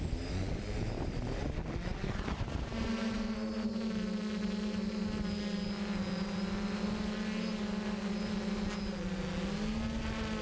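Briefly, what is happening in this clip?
A DJI multirotor drone's electric motors and propellers, heard through the camera on the drone.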